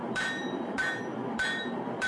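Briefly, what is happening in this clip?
Hand hammer striking a red-hot katana blade on a steel anvil, forging the blade's bevel.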